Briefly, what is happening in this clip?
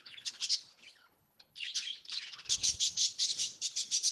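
A flock of budgerigars chattering and warbling, many birds calling at once in fast, high twittering.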